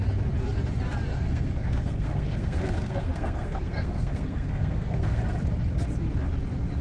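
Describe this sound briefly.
Steady low rumble of a car's engine and tyres heard from inside the cabin while driving through city traffic, with faint voices talking in the background.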